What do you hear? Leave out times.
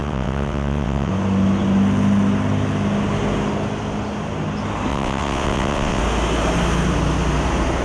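A motor vehicle driving past.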